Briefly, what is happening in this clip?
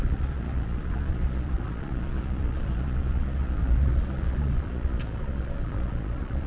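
Steady city street ambience: a continuous low rumble of traffic and background noise, with no distinct events standing out.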